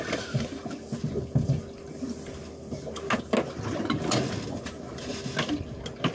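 Fishing boat drifting at sea: a low rumble of water and wind under a faint steady hum, with a few sharp knocks on the boat about three and four seconds in.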